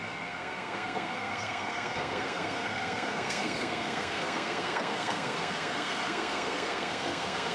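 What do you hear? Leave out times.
Kotoden electric train cars passing close by while a level crossing alarm rings steadily.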